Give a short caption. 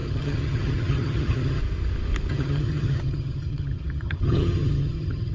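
Motorcycle running at low riding speed, picked up by a camera mounted on the bike, with wind rumbling on the microphone and a few sharp clicks.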